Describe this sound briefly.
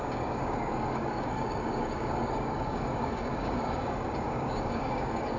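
Steady road and engine noise of a moving car, heard inside the cabin through a dash camera's built-in microphone.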